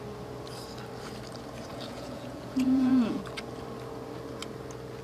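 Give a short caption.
People chewing and smacking their lips while eating chicken and leafy-vegetable wraps: many small wet clicks over a steady background hum.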